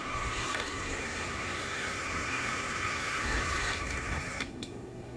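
Lego Power Functions M motor and its geared-down drive train whining steadily as the motorized truck drives, with a few clicks. The whine cuts off suddenly near the end.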